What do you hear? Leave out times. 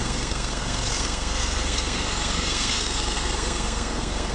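Eurocopter AS365 Dauphin helicopter running on the ground with rotors turning as it taxis: steady twin-turbine whine over the rotor and Fenestron tail-rotor noise.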